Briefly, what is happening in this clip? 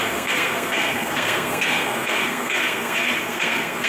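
Automatic barbed wire making machine running.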